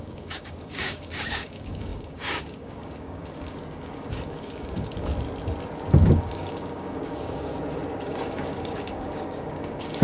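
Water running and trickling steadily, coming up about four seconds in, from the water system inside the barrel box. Two dull, heavy thumps break in, a few seconds apart, as the wooden lid is handled.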